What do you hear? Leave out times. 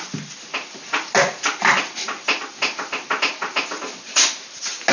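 Scattered light clicks and taps of magnets and paper cards being put on a magnetic whiteboard.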